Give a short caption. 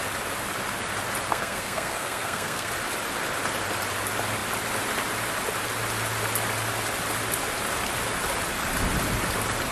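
Steady heavy rain.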